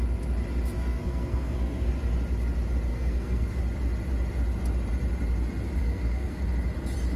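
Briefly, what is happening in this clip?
Rumo GE diesel-electric freight locomotives rolling slowly past in dynamic braking, with a deep steady engine rumble throughout.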